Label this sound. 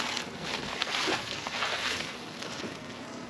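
fish splashing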